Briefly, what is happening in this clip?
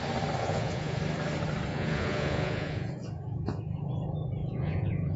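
A steady low engine-like hum runs throughout.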